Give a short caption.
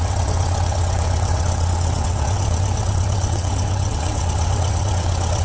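Light single-engine airplane's piston engine and propeller running steadily at low power while taxiing, heard from inside the cabin as an unbroken low drone.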